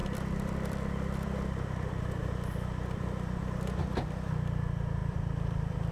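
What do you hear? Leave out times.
Riding a Honda scooter: wind rumbling on the microphone over the scooter's engine running steadily.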